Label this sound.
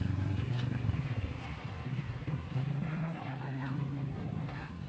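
vehicle engine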